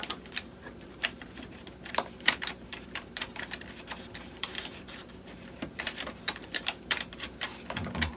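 Irregular light clicks and taps of small parts being handled and fitted by hand while swapping the landing gear struts and retracts of an RC model jet.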